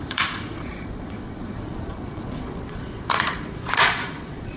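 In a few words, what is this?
air conditioner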